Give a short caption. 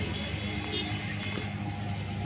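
Busy road traffic with a steady low engine hum.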